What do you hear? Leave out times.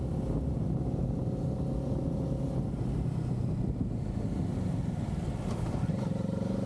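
Kawasaki Z650's parallel-twin engine running under way, holding a steady pitch for stretches and rising in pitch several times as it accelerates through the gears.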